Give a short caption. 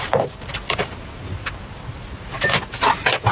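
Irregular clicks, knocks and short scraping noises as an electric crepe maker and a plastic bowl of batter are handled on a wooden table, the crepe maker's plate dipped into the batter and set back down.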